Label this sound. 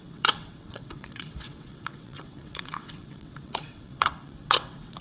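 slime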